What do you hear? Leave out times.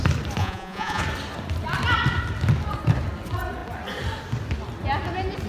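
A futsal ball being kicked and bouncing on a sports-hall floor, with players' footsteps, and voices calling out across the court in a large hall.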